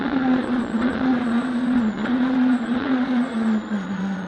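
Ford Fiesta S2000 rally car's naturally aspirated four-cylinder engine at speed, heard from inside the cabin. Its note dips and picks up again twice in the middle, then settles slightly lower near the end.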